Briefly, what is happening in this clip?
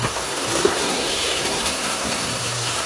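Vacuum cleaner running steadily, with a few short clatters along the way.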